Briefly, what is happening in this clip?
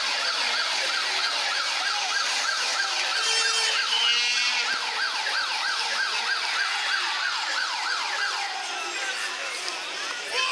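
A siren sounding in a fast, even warble without a break, over the noise of a large street crowd.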